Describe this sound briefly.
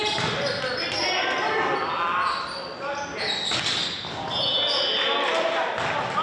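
Volleyball rally in a gymnasium: players shouting and calling to each other over repeated sharp smacks of the ball on hands and floor, with short high squeaks of shoes on the hardwood, all echoing in the hall.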